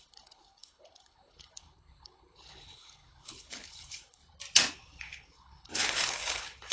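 Marker pen and clear plastic ruler on thin pattern paper: faint scratching and small clicks, with a sharper tap about five seconds in. Near the end the paper sheet rustles as it is grabbed and lifted.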